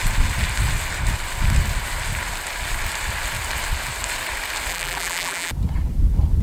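Noodles, Polish sausage slices and vegetables sizzling in a frying pan, a steady hiss, with wind rumbling on the microphone underneath. The sizzle stops suddenly about five and a half seconds in, leaving only the wind.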